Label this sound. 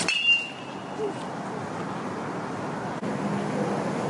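baseball bat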